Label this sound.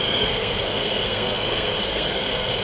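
background hiss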